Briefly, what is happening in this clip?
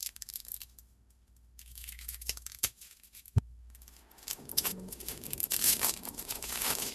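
Clear plastic shrink-wrap being torn and crinkled off a stack of trading cards. Scattered crackles come first.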